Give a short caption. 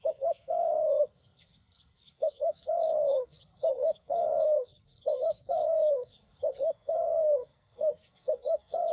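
Doves cooing over and over: low, hooting coos in runs of several.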